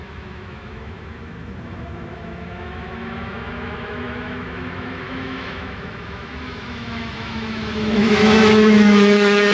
british superbikes 2002 ... 125 qualifying ... one point stereo to minidisk ...